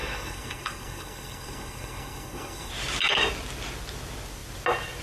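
A kitchen knife and ceramic dinner plate clinking: a faint tick about half a second in, a sharp ringing clink about two and a half seconds in, and a smaller clink near the end.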